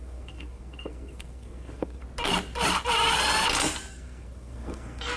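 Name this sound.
impact driver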